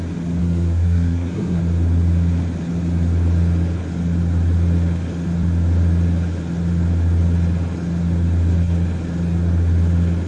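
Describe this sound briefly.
Cabin drone of a four-engine turboprop airliner, an Ilyushin Il-18, in cruise.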